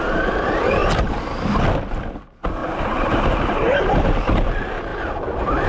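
RC car driving fast, heard from a camera mounted on the car: motor whine rising in pitch as it accelerates, near the start and again near the end, over steady rumble of the tyres on the road and grass. The sound drops out briefly about two seconds in.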